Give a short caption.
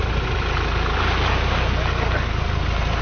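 Mahindra Thar CRDe's diesel engine idling steadily while the vehicle stands still.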